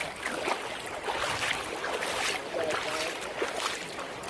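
Wind on the microphone and water along a rocky shoreline, with irregular crunching footsteps on pebbles and coral rubble.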